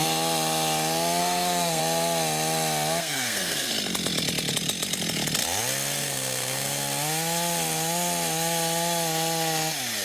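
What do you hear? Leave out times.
Stihl two-stroke chainsaw revving up to full throttle and back down as it saws through a tree trunk.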